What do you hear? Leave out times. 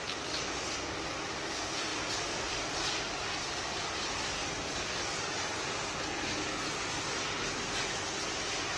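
Pressure-washer wand spraying detergent water against the underside of a car on a lift: a steady hiss of spray.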